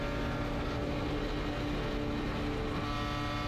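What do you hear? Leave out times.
Race car engine heard from inside the cockpit at speed, over road and wind noise.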